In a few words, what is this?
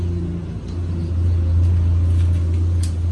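engine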